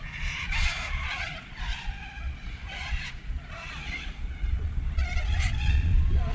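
Birds calling repeatedly in short warbling, chirping phrases, over a low rumble that grows louder toward the end.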